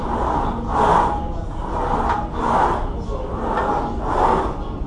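A man breathing hard and rhythmically while pressing a plate-loaded leg press, a loud breath about every second.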